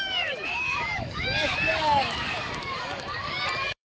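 Several high voices calling out and shouting over one another, short rising-and-falling calls with light taps among them, cutting off suddenly near the end.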